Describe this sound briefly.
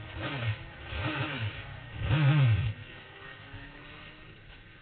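Rotax Max 125cc two-stroke kart engine revved in three short blips, each rising and falling, the third the loudest, with the kart going nowhere because the clutch has given up. Afterwards the fainter drone of other kart engines sliding down in pitch.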